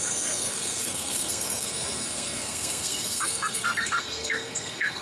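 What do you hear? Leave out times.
Birds calling over faint outdoor ambience.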